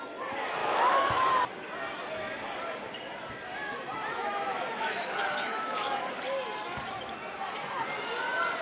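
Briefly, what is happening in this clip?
Game sound in a basketball gym: a basketball bouncing on the hardwood floor, with short clicks of play, crowd noise and voices echoing in the hall.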